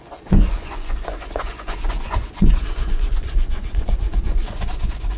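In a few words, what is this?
shoe brushing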